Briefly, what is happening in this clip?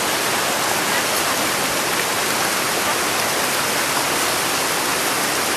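Fast-flowing rocky river rushing steadily over stones and boulders.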